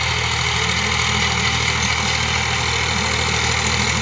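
Powertrac ALT 4000 tractor's diesel engine running steadily as it pulls a cultivator across a field.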